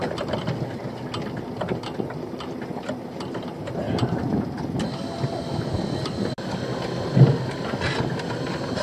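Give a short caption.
Boat's pot hauler turning as a crab pot is hauled up from the seabed, a steady mechanical clatter with scattered knocks.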